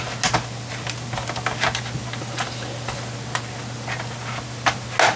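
Plastic pry tool working along the seam of an Acer Aspire F5-571 laptop's plastic base, with sharp plastic clicks as the snap clips between base and palm rest let go: a few scattered clicks, then a quick cluster of louder ones near the end.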